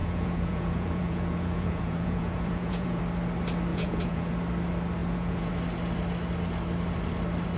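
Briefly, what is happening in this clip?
Steady low mechanical hum, like a fan or electrical equipment running.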